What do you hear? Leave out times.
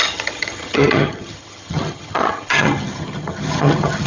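Wooden drawer and cupboard being rummaged through: a scattered run of sharp wooden knocks, clatters and scrapes as things are taken out.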